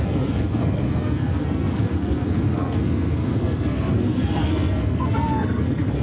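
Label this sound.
engine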